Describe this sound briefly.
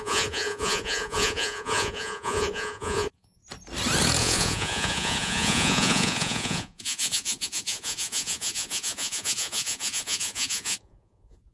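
Hand file rasping across the cast iron frame of a pipe vise.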